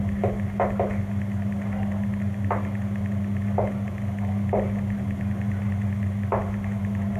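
Chalk tapping on a blackboard as words are written: a dozen or so short, sharp taps at uneven intervals, over a steady low hum.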